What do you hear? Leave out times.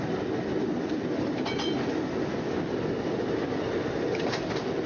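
Interurban tram running along the line, heard from the driver's cab: a steady rumble of wheels on rail with scattered clacks at the rail joints.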